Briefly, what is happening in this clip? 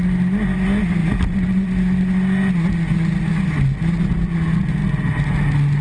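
Honda CBR954RR Fireblade's inline-four engine running under way.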